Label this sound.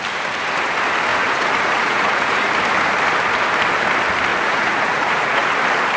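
audience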